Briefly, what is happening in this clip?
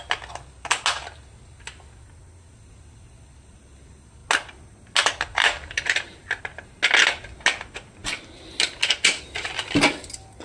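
AA batteries being taken out of and reseated in a plastic toy remote control's battery compartment.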